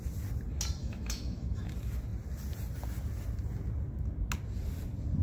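Three sharp clicks as the control-panel switches of a Champion dual-fuel inverter generator are set before starting, over a low steady rumble.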